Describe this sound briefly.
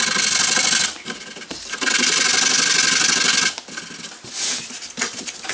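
A small pad rubbed by hand over bare MDF panels, a rough scratching rub in repeated strokes.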